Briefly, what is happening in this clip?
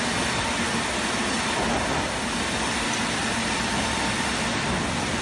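Sawmill band saw running and cutting a log as it is fed through on the conveyor: a steady, even machine noise with a faint low hum underneath.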